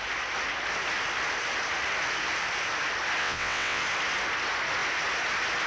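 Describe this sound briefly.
Studio audience applauding steadily.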